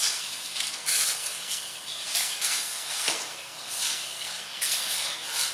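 WDM3D diesel locomotive running with a faint low engine hum, under short bursts of hiss that come about once a second.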